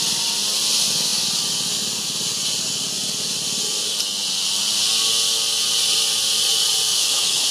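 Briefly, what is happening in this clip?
Steady high-pitched hiss.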